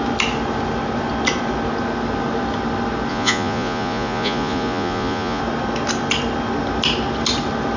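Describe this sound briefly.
Close-miked mouth sounds of a person chewing smoked turkey sausage.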